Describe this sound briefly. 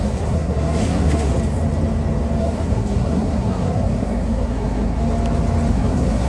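Scania DC09 9-litre five-cylinder diesel of a double-decker bus running steadily under way, heard from inside the passenger saloon, with a steady engine drone and road rumble.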